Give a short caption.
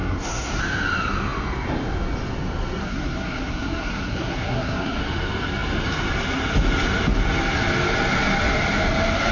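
Tobu 50070 series electric train pulling away from an underground station platform. Its IGBT VVVF inverter whines in several rising tones as it accelerates.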